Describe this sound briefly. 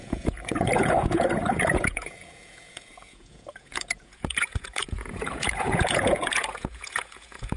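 Scuba breathing underwater through a regulator: hissing inhalations alternate with bubbling, gurgling exhalations, several breaths in a row.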